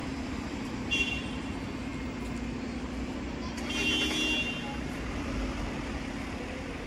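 Steady city traffic noise, a low rumble with a constant hum, with two brief high-pitched sounds about a second in and again about three and a half seconds in.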